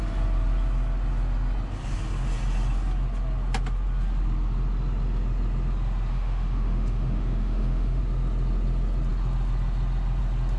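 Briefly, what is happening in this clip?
John Deere 6930 tractor's six-cylinder diesel engine running steadily under load while pulling a Väderstad Cultus 350 cultivator.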